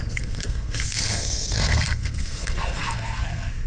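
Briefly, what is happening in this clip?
Spinning reel being handled and cranked.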